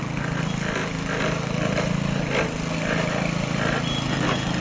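David Bradley walk-behind tractor's small Tecumseh engine running steadily as it pulls a rider on a sulky.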